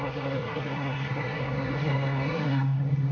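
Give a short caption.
Locomotive hauling an express train sounds two horn blasts as it approaches.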